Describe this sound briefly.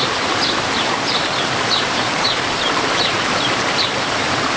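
Babbling stream running steadily.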